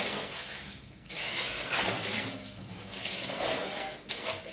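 Metal blade of a long-handled hand tool scraping and dragging wet concrete across a floor, in repeated strokes about a second long.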